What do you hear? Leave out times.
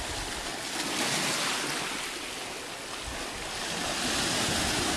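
Sea waves washing over shoreline rocks.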